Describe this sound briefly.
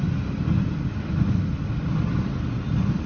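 Double-stack intermodal container train rolling past: a steady, continuous low rumble of steel wheels on rail from the passing well cars.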